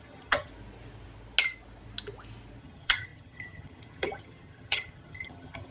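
Ice cubes dropped one by one into stemmed glasses of mango drink. Each lands with a sharp clink and a brief glassy ring, about six drops a second or so apart.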